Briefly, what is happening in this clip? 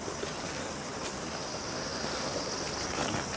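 Steady high-pitched drone of insects in the forest.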